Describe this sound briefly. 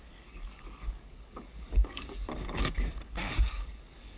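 Knocks and bumps in a small open boat at sea.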